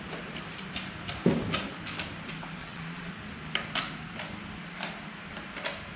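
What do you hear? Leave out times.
Light plastic clicks and taps of a toy foam-ball blaster being handled.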